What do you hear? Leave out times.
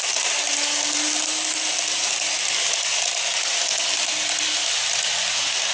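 KATO N-gauge 381 series model train running on the layout track.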